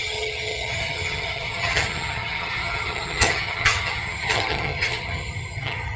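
Caterpillar hydraulic excavators digging wet mud: a low, steady diesel engine drone, with a handful of sharp clanks from about two seconds in.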